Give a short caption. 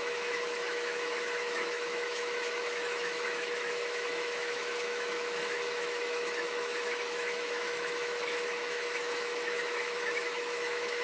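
Steady machine hum with a constant mid-pitched tone and a hiss behind it, unchanging throughout.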